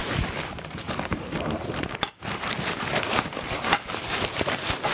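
Nylon tent carry bag rustling and crinkling as it is handled and opened, with many small crackles and a brief lull a little past two seconds in.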